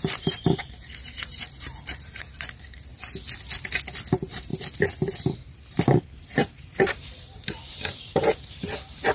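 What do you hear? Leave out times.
A cleaver scraping scales off fresh fish on a wooden cutting board.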